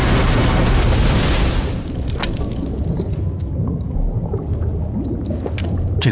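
Soundtrack noise effect: a loud, even rushing for about two seconds that drops off to a quieter low rumble with scattered faint clicks.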